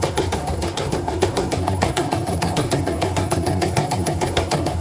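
CNY portable embroidery machine stitching: the needle strikes in a fast, even rhythm over a steady motor hum. The missing bobbin case has been fitted, and the machine is running without fault.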